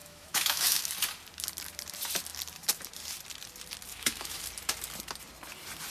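Clear plastic wrapping crinkling and rustling, loudest in a burst about half a second in, then softer, with a few sharp clicks scattered through.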